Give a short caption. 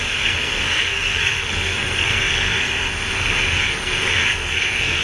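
Snowmobile running steadily at speed across snow, its engine and track noise a constant loud drone, with wind rumbling on the helmet-mounted microphone.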